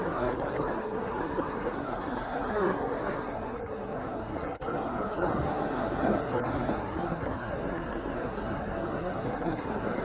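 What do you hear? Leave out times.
Sea waves breaking and washing over shoreline rocks, with wind buffeting the microphone.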